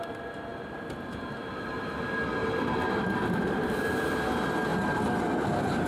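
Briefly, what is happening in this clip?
Skoda EJ675 double-deck electric multiple unit passing.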